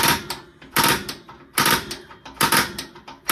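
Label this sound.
stove igniter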